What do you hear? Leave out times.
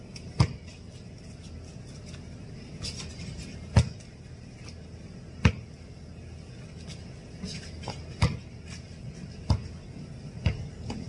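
A basketball bouncing on a concrete court and striking the hoop as it is dribbled and shot.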